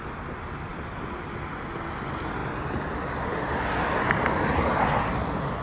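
A car driving past on a road, its tyre and engine noise swelling to loudest about three and a half to four and a half seconds in and then fading, over steady outdoor noise with some wind on the microphone.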